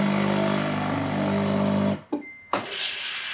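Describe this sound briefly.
Sage (Breville) Oracle Touch espresso machine purging its system on first use.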